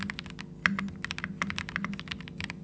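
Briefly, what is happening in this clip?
Steady, fast typing on an Ikki68 Aurora mechanical keyboard with lubed Tecsee Ice Candy switches and transparent crystal keycaps.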